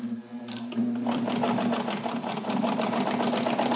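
Necchi BU Nova sewing machine stitching through garment-weight leather: its motor hum starts, and about a second in the needle's rapid, even ticking sets in and runs steadily.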